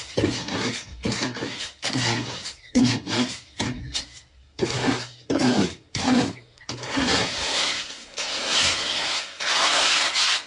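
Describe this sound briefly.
Hand trowel scraping over a freshly laid wet cement floor as it is spread and smoothed, in repeated back-and-forth strokes.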